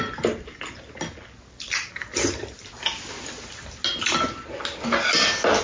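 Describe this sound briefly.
Spoons clinking and scraping against ceramic bowls and a frying pan during a meal, in scattered, irregular clicks and scrapes.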